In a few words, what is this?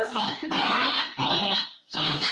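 dog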